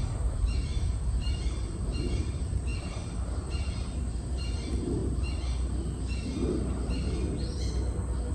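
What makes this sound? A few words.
bird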